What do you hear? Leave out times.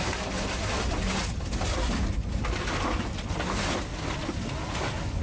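Mitsubishi Lancer Evo's turbocharged four-cylinder rally engine heard from inside the cabin, with a constant rattle and clatter of stones and slush hitting the underbody.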